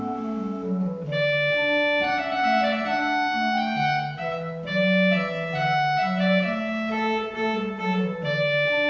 St Lawrence's Church, Crosby Ravensworth, Penrith, UK - St Lawrence's Church Organ
St Lawrence's newly renovated church organ. David Jones plays Jeremiah Clark's Trumpet Voluntary. The organ was built by Wilkinson’s of Kendal in the 19th century and is one of a very few remaining of its type. Pearl MS-8, SD MixPre 10t
England, United Kingdom